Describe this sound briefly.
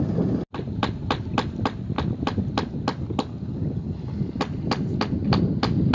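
Wind buffeting the microphone over open water.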